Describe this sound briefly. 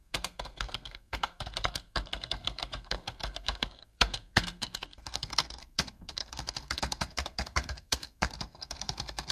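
Typing on a computer keyboard: a fast, continuous run of keystrokes with a few short pauses.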